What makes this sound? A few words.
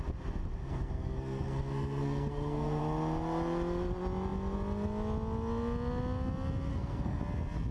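motorcycle engine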